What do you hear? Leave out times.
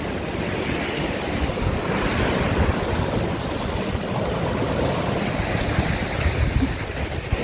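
Sea waves surging and breaking against a rocky basalt shore, swelling and easing several times, with wind buffeting the microphone as a low rumble.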